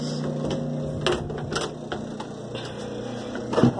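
Handling noise of a phone being carried and moved: scattered clicks, knocks and rubbing, with a sharper knock near the end, over a steady low hum.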